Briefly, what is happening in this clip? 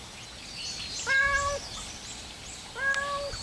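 Stray cat meowing over and over.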